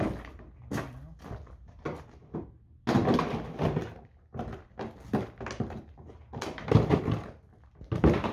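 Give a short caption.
Irregular clunks and knocks of hand tools and loose car body parts being worked on during bumper removal, several close together at times.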